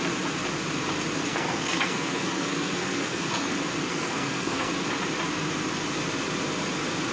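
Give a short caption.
JCB 3DX backhoe loader's diesel engine running steadily as the backhoe digs out a tree stump, with a few faint knocks.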